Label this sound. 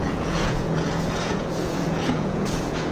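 scraping tool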